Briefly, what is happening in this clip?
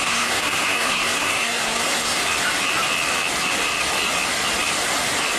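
Steady rain falling and splashing on a shallow pool, with water pouring from a wall top and running over a small rock cascade. Through the rain comes a high, rapid chirping in repeated trains, with short gaps between them.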